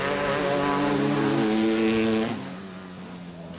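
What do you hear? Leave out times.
Outlaw karts racing laps on a dirt oval.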